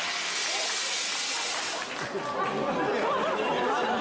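A jet of spray hissing for about two seconds, then crowd voices.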